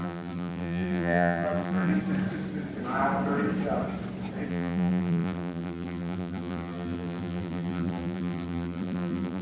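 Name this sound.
dog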